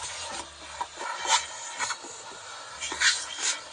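Portable vacuum cleaner running inside a car's interior, with irregular louder rushes as the nozzle works over the floor and seats.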